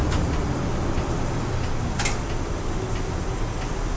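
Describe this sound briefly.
Isuzu city bus heard from inside the cabin as it drives along the road: a steady low engine and road rumble.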